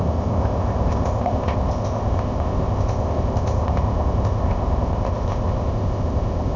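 Camera self-noise: a steady low hum with faint scattered ticks, and one sharper click about five seconds in.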